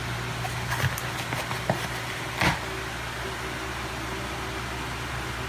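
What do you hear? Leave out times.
Small plastic wireless earbuds and their cardboard box handled on a wooden table: a few sharp clicks and taps.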